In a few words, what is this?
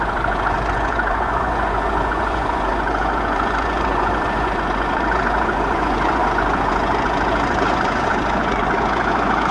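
train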